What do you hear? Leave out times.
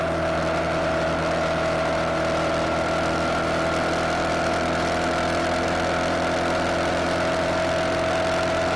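RPS Hawk 250's single-cylinder engine running under way through a de-catted CRF230 exhaust, heard from the handlebar.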